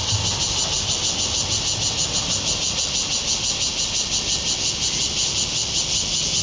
Donghe Township, Taitung County - Cicadas and Traffic Sound
Traffic Sound, Cicadas sound
Zoom H2n MS +XY